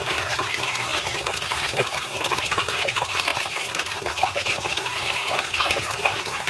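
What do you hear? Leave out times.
Water steadily trickling and splashing as it falls into a small garden pond.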